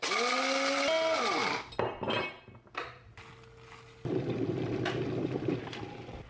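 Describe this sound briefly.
Coffee-making sounds. First a quick series of taps and clinks as a coffee bag and utensils are handled.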